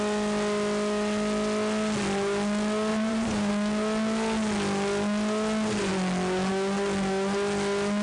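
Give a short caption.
Swapped-in 1.8-litre four-cylinder engine of a 1990 Mazda Miata held high in the revs during a burnout as the rear tyres spin in smoke. It holds a steady high pitch that dips slightly a couple of times.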